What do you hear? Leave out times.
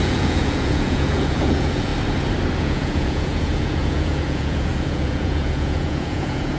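Northern diesel multiple units at a station platform.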